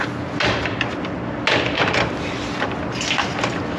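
A few short metallic clicks and knocks, spread over several seconds, as a right-angle cordless drill's winch bit is fitted into the top socket of a Harken two-speed winch.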